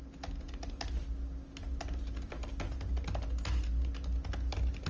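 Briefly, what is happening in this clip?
Typing on a computer keyboard: quick, irregular key clicks in runs with brief pauses. A faint steady hum runs underneath.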